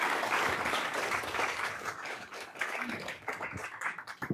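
Audience applauding, a dense patter of many hands clapping that is loudest at first and thins out toward the end.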